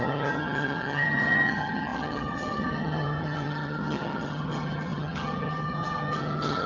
Ein studentisches Orchesters stimmt seine Instrumente. Es klingt.
Berlin, Deutschland, European Union